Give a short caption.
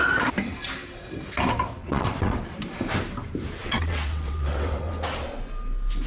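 Clatter of objects being handled: framed pictures, boards and boxes knocking and scraping as they are flipped through, lifted and set down.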